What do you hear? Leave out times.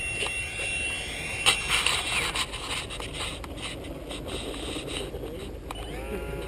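Electric ducted fan of a Parkzone Habu RC jet, a Change Sun 10-blade rotor, running with a high whine whose pitch steps up and down with the throttle.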